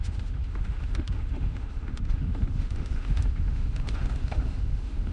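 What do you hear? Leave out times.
Giant Trance 27.5 full-suspension mountain bike riding down a dirt singletrack: a steady low rumble of wind and tyres rolling, broken by frequent clicks and rattles from the bike over bumps.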